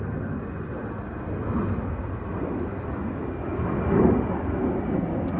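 Airliner passing overhead: a steady rushing rumble that grows louder toward the end.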